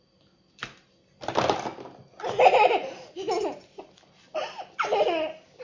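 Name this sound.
laughter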